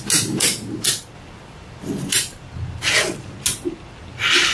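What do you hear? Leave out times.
Small magnetic balls clicking as they snap onto each other, in quick clusters of sharp clicks with short pauses between. A few brief scraping rattles come in among the clicks.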